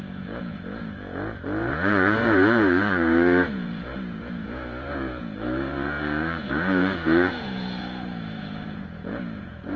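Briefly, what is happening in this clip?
Honda CRF250 dirt bike's four-stroke single-cylinder engine, heard close up from on the bike, revving hard and easing off again and again as the throttle is opened and shut, its pitch climbing and dropping. It has five loud surges.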